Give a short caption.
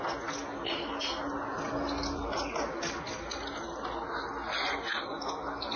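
Fingers mixing soft cooked rice with mashed boiled okra on a steel plate: wet squishing and scattered light clicks of fingers against the metal.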